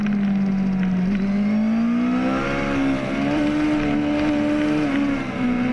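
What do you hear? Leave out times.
Suzuki GSX-R 750 K5's inline-four engine running hard at high revs on track.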